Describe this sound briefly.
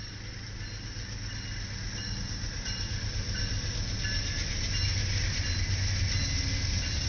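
Amtrak passenger train passing close by.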